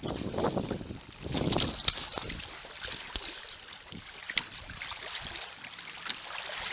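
Water rushing and splashing along the hull of a sailing canoe under way, with heavy gusts of wind on the microphone in the first couple of seconds, then a steadier wash with a few small slaps.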